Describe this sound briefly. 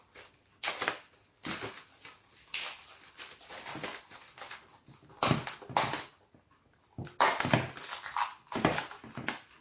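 Plastic cling wrap crinkling and rustling in irregular bursts as it is pulled off the roll, stretched and pressed over a bowl.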